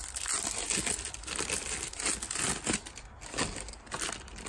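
Clear plastic bag crinkling in a string of irregular rustles as a new spin-on fuel filter is unwrapped by gloved hands.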